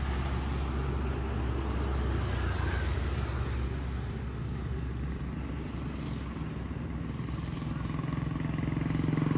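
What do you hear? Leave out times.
Heavy trucks' diesel engines and motorcycles passing close by on a highway: a steady traffic rumble.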